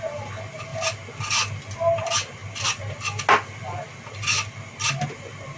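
Lotus root skin being scraped off with a hand-held blade in short repeated strokes at an uneven pace, with one sharp click about three and a half seconds in.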